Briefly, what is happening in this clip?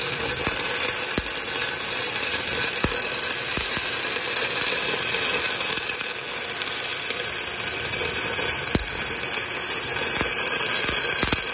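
Shielded metal arc (stick) welding with a 1/8-inch E6010 rod at about 88 amps, running the root pass on a six-inch pipe branch connection. The arc makes a steady hiss broken by a few sharper pops.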